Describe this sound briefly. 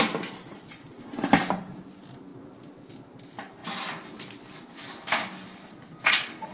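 Irregular metal clanks and knocks, about seven strikes with some scraping between, as a furnace blower motor is handled and fitted back into the sheet-metal blower housing.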